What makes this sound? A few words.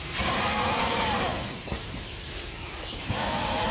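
breathing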